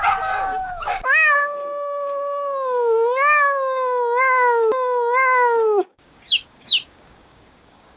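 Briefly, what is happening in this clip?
A small dog yipping and barking in quick, overlapping yelps.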